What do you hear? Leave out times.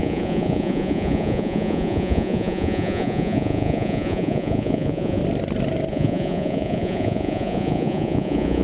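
Go-kart engine heard from on board while the kart laps, running loud and continuous. Its pitch dips and climbs again several times as the kart slows for corners and accelerates out of them.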